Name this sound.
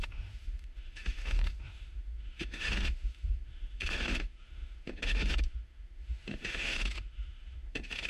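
snow shovel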